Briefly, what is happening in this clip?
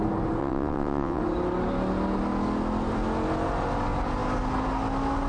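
Car engine heard from inside the cabin while driving, over steady road and tyre noise.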